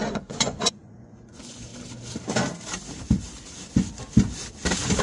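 Camping gear being shifted and packed into a pickup bed under a camper shell: a string of irregular thumps and knocks, the loudest about four seconds in, with bags rustling between them.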